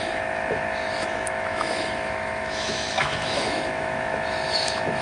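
A steady electric hum with a buzzing edge, holding one pitch, with a few faint clicks.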